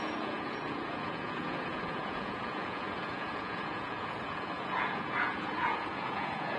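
Homemade 12-volt battery-powered electric pump motor running steadily, pumping automatic transmission fluid into the transmission. Three short, louder sounds break in about four and a half to five and a half seconds in.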